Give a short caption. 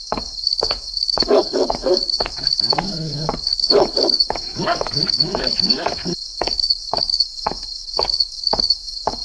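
Crickets chirping in a steady pulsing trill.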